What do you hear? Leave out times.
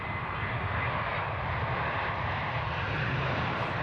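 Jet airliner's engines passing overhead.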